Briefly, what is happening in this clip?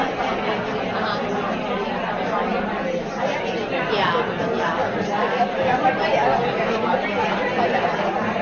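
Many people talking at once in pairs in a large room, a steady hubbub of overlapping conversations.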